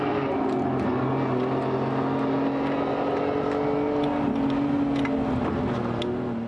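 A motor vehicle engine running at a steady speed, holding one pitch with small dips, with faint clicks over it.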